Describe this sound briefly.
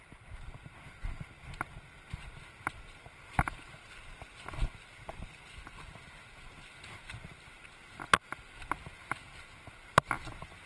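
North Fork of the Virgin River rushing over its stony bed in a steady wash, with frequent irregular sharp knocks and clicks from the handheld camera being moved close to the stones and water.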